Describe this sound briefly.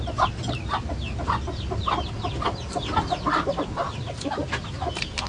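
Chickens clucking on and off, mixed with sharp clicks and scrapes of a bolo knife cutting and peeling cassava roots.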